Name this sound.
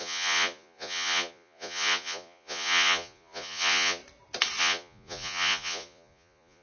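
welding arc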